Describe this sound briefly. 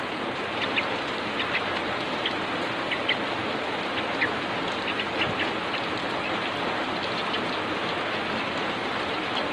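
Heavy rain falling steadily as an even hiss.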